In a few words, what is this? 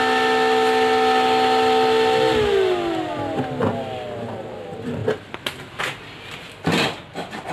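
cooling fan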